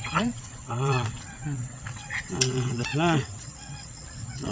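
Geese honking: a string of short, repeated honks with pauses between them.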